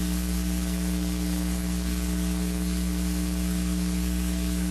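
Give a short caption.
Steady electrical mains hum with faint hiss, unchanging throughout: the noise floor of a silent film's transfer, with no soundtrack of its own.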